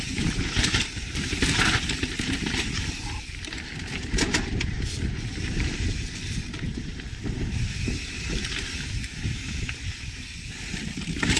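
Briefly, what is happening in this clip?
Yeti SB150 full-suspension mountain bike descending a rocky dirt trail: tyres rolling over rock and dirt, with frequent knocks and rattles from the bike over the rough ground, and a steady rush of wind on the microphone.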